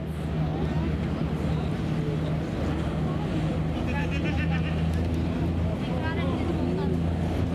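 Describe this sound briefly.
Boat engine running with a steady low drone, with faint voices in the background.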